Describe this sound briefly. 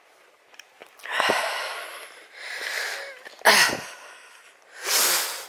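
A person breathing hard while walking uphill.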